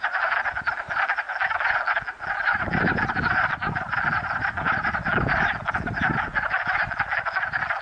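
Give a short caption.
A breeding chorus of many wood frogs chattering at once in a pond, a dense, continuous mass of overlapping short calls.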